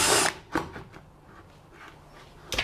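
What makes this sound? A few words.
drill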